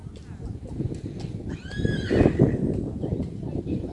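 A horse whinnying once, about two seconds in, a call of under a second that arches and falls in pitch.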